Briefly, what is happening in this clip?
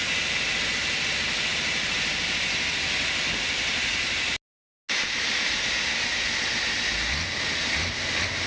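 Large band sawmill running steadily as its blade rips a thick trembesi (rain tree) slab fed on the carriage.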